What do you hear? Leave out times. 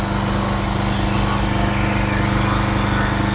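An engine running steadily at idle, a low even hum.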